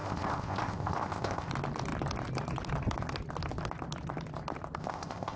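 Small crowd applauding, many scattered hand claps that thin out towards the end.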